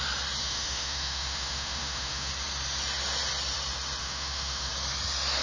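Pressure washer lance jet hissing steadily against concrete paving slabs as it blasts chewing gum off, with a steady low hum underneath.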